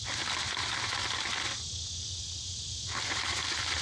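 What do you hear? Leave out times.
Jiffy Pop foil pan being shaken over a campfire grill grate, a dense rattle of the pan and its kernels.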